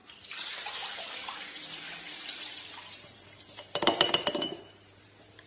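Liquid poured from a bowl into a marbling tray, splashing steadily for about three seconds. About three and a half seconds in, a quick rattle of a brush handle knocking inside a glass paint jar as the paint is stirred.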